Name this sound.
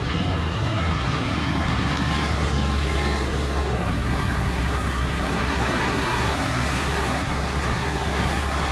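truck engine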